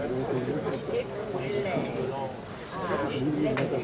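Distant voices of spectators talking over a steady high-pitched insect chorus; one sharp click near the end.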